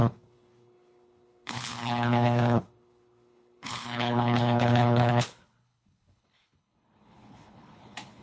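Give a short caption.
High-voltage arcs from two microwave oven transformers in series with resonant capacitors, drawn out between arcing sticks, giving a loud, deep mains buzz.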